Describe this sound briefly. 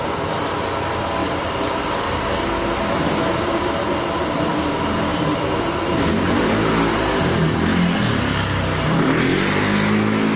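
Steady background noise of a busy street-food stall.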